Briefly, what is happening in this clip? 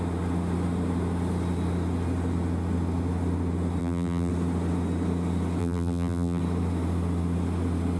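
Heavy diesel truck engines pulling slowly uphill under load: a deep steady drone.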